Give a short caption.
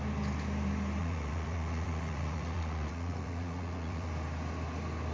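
Diesel engine of a Hitachi Zaxis 350 excavator running at a steady speed, a low even hum.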